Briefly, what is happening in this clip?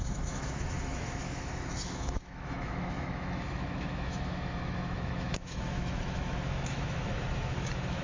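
EMD F40PH-2 diesel locomotive running steadily while standing at the platform, a constant low drone with a hum of engine harmonics.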